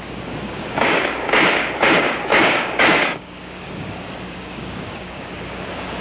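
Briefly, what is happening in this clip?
AR-10 rifle firing 7.62 mm NATO rounds.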